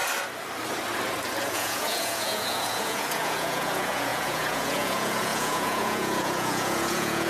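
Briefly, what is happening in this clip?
Egg-and-cabbage omelette patties sizzling on a flat griddle while a metal spatula scrapes under them to flip them.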